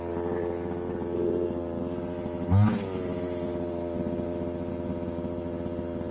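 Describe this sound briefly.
New West two-stroke chainsaw revving hard as it cuts into a rubber tree trunk.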